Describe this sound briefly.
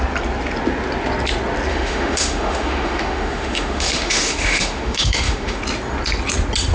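Cooked hermit crab shells clicking and cracking as they are handled, pulled apart and eaten by hand.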